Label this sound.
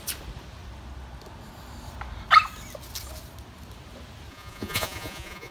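dog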